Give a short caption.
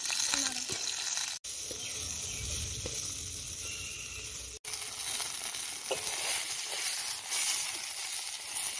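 Potato and eggplant pieces sizzling as they fry in oil in an iron wok, with a metal spatula scraping and turning them.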